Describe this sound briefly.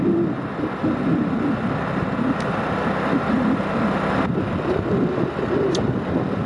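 Wind buffeting the microphone over a steady outdoor wash of water around an open boat, with a couple of faint ticks.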